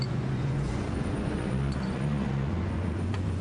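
A running machine's steady low drone with a hum that shifts a little in pitch. A few faint light clicks come as metal bearing shells are set down on a bench vise.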